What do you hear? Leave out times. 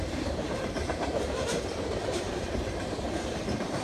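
Freight train of tank cars and covered hopper cars rolling past close by: a steady, loud rumble of steel wheels on the rails, with scattered clicks and knocks as the wheels pass over the track.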